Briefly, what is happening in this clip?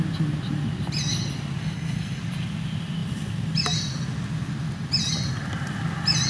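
Four faint, short, high chirps from an animal.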